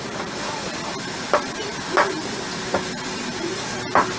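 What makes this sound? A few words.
spoon and bowl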